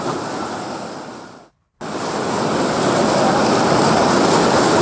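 Rushing floodwater of a river in spate, a steady noise of churning water. It fades away, cuts out for a moment just before two seconds in, then comes back louder.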